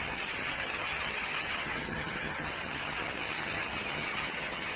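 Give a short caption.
Angle grinder grinding the edge bevel of a steel machete blade made from an old circular saw, giving a steady loud grinding hiss. Its tone changes abruptly several times.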